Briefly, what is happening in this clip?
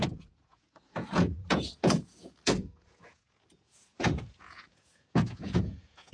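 Ford F-150 Lightning's fold-out tailgate step being pulled out and locked into place: a string of sharp clunks and clicks.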